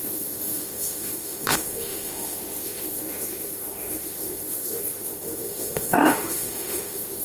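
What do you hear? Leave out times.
Sharp clicks and taps from a blue-and-gold macaw moving on a wooden tabletop.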